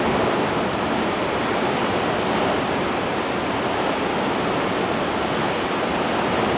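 Heavy rain pouring steadily onto a lake, a constant even hiss with no breaks.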